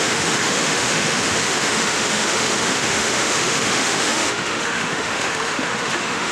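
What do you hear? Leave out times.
Small rocky forest creek rushing and splashing steadily over stones in little cascades.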